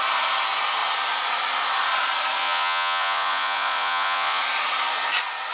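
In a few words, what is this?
hair dryer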